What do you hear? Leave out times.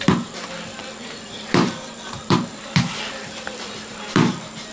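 Small rubber toy basketball being dribbled on the floor: about ten sharp, unevenly spaced bounces, some following each other in quick pairs.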